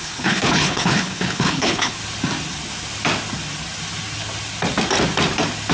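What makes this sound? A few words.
crossing gate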